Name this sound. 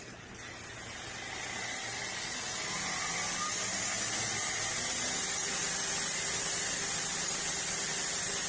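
belt grinder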